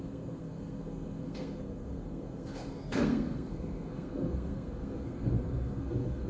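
Machinery of an automated underground car park's car lift: a steady low hum with several sharp metallic clanks, the loudest just before the middle.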